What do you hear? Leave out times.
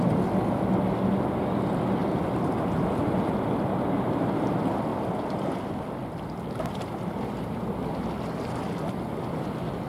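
Wind on the microphone over steady waves.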